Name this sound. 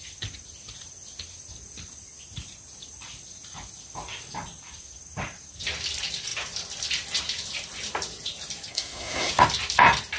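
knife chopping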